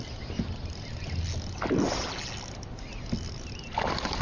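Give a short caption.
Spinning reel being wound while a smallmouth bass is fought from a kayak. There are a few louder noisy bursts.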